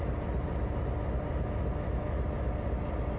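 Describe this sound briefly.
Buffalo & Pittsburgh diesel road-switcher locomotive 2003 running steadily as it creeps along the yard track, a heavy low rumble with a steady engine hum.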